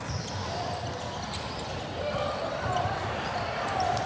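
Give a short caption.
A basketball bouncing on a hardwood gym floor.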